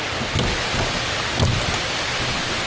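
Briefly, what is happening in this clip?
Steady rush of water over a low hum.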